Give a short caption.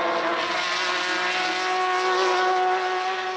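Porsche 911 RSR (991.2) race car's 4.0-litre flat-six running on an open exhaust under hard acceleration as it passes and pulls away.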